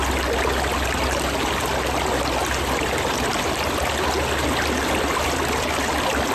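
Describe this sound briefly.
Shallow winter stream flowing steadily over stones between edges of ice: an even, unbroken rush of running water.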